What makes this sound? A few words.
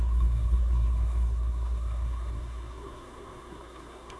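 camera handling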